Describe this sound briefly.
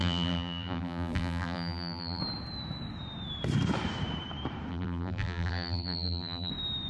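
Aerial fireworks shells fired one after another.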